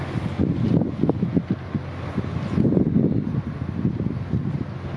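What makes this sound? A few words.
wind noise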